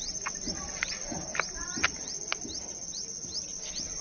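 Insects trilling on one steady high-pitched note, with short falling chirps repeating about twice a second and a few scattered sharp clicks.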